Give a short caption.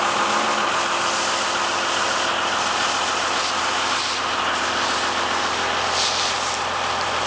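A machine running steadily, an even, dense hum at a constant level.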